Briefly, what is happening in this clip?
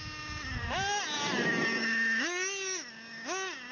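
Traxxas Revo 3.3 RC truck's nitro two-stroke engine revving up and down over and over, its high-pitched whine climbing and falling in long sweeps with short steady stretches between. The engine is new and still being broken in.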